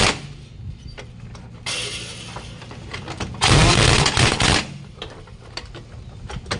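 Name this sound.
impact wrench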